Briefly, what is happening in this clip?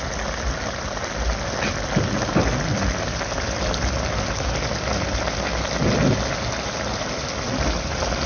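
Frog and eggplant stew simmering in a wok, a steady crackling and bubbling. A few short louder sounds stand out over it.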